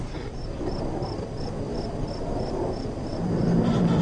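Crickets chirping in an even rhythm, about three high chirps a second. A low steady hum comes in near the end.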